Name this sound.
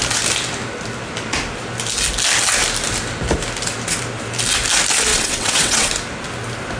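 foil wrapper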